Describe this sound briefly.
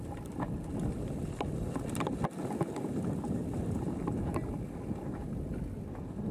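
Wind buffeting the microphone of a camera riding on a mountain bike descending a dirt trail, a loud steady rumble, with scattered clicks and knocks from the bike rattling over bumps.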